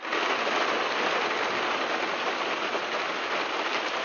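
Heavy rain pouring onto a car's roof and windows, heard from inside the car as a steady, even hiss.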